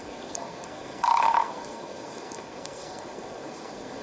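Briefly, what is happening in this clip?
Japanese pygmy woodpecker drumming.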